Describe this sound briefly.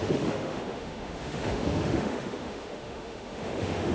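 Heavy storm surf breaking and rushing, with strong wind buffeting the microphone.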